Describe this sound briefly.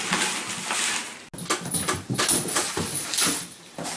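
Loose sheets of paper rustling and crinkling as they are handled, in quick, irregular strokes.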